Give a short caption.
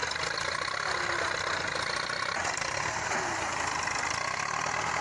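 Diesel tractor engines running steadily under load as front-loader tractors dig and lift soil.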